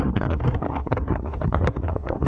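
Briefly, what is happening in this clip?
Low road and engine rumble inside a car's cabin on a downhill drive.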